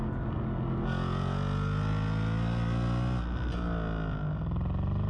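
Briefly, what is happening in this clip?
Audi RS4 exhaust recorded right at the tailpipe. The engine pulls away from a standstill and accelerates through the gears to about 50 mph, its pitch rising in long sweeps that break at each gear change.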